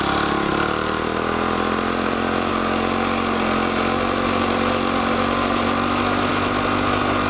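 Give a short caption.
Coleman CT200U-EX minibike's single-cylinder four-stroke engine pulling the bike along through its torque converter, geared to 6.66:1 with a 9-tooth jackshaft and 60-tooth rear sprocket.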